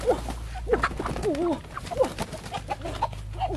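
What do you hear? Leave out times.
Several chickens clucking, short bending calls one after another in quick, irregular succession.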